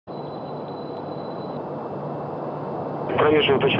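A steady rushing background noise, rising slightly, with a faint thin high tone in its first half. A voice starts speaking shortly before the end.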